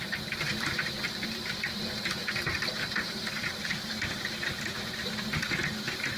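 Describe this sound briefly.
Hailstones falling with rain: a steady hiss dotted with a dense, irregular patter of sharp clicks as the stones strike hard surfaces.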